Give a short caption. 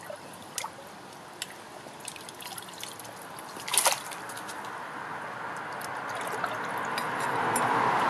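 Shallow brook water trickling and sloshing around a hand trowel as it scrapes out debris from under pipes in the stream, with scattered small clicks and splashes. The trapped water is draining through as the blockage is cleared.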